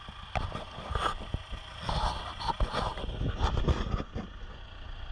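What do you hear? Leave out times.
A large engine on a seawall construction site runs steadily.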